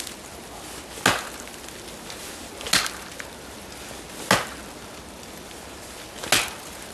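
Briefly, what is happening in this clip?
An axe chopping into the trunk of a small standing tree near its base.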